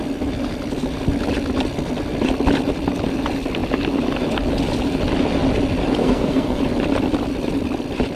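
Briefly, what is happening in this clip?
Giant Trance Advanced mountain bike rolling fast down a dirt trail: tyre noise on the ground, with frequent knocks and rattles from the bike over bumps and a steady hum underneath.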